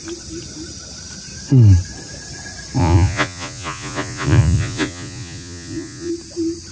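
Steady chorus of crickets and other insects, with a pulsing call repeating about three times a second near the start and again near the end. Three short falling vocal calls cut across it, the first the loudest, along with a run of sharp clicks in the middle.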